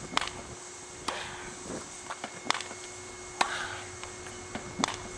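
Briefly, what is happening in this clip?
Tennis balls being struck by a racket and bouncing on a hard court: sharp pops at uneven intervals, about eight in all.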